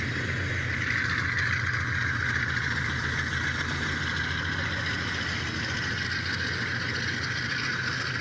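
Pakistan Railways diesel locomotives hauling a container freight train past below: a steady heavy engine rumble with a rushing noise of the train running over the rails, easing slightly in the second half.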